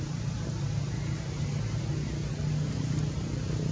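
Steady low engine hum, like a motor vehicle running nearby, over a faint even hiss.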